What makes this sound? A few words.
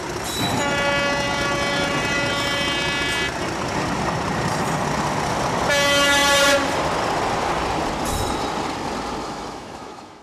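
train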